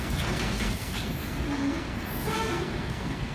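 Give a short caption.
Freight train of double-stack container well cars and refrigerated boxcars rolling past close by, its steel wheels clicking over the rail joints in a steady rhythm.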